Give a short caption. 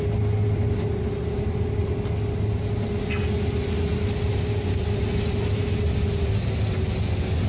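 Combine harvester running while harvesting corn, heard from the operator's cab: a steady low engine and threshing-machinery drone with a steady whine on top.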